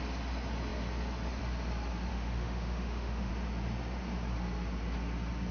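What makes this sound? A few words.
combine harvester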